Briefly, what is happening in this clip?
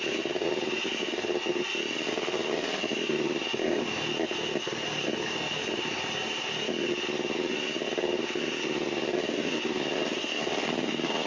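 Electric hand mixer running steadily, its beaters whipping egg whites and sugar into meringue, with a constant motor whine.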